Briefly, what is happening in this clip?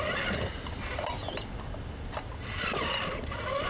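Traxxas Summit RC rock crawler's electric motor and geared drivetrain whining, the pitch rising and falling with the throttle as it climbs over stones, with sharp clicks of tyres and chassis knocking on rock.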